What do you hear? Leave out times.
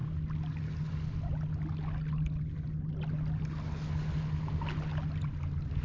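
Wind on the microphone and water lapping at a sit-on-top fishing kayak at sea, with a steady low hum underneath and scattered small knocks and splashes.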